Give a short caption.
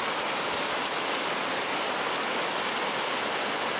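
Mountain river water rushing over rocks in whitewater rapids.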